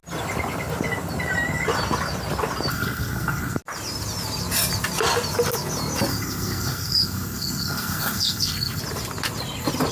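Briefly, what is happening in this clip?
Cleaver chopping on a thick wooden chopping block.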